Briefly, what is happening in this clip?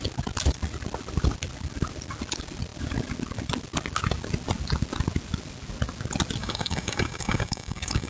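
Coyote feeding at a deer gut pile: irregular crunches, clicks and rustles of bones and dry leaf litter.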